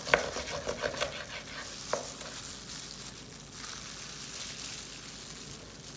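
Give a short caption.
Knife cutting raw chicken wings apart at the joints on a plastic cutting board, with a few sharp knocks of the blade on the board. Disposable plastic gloves crinkle and rustle throughout.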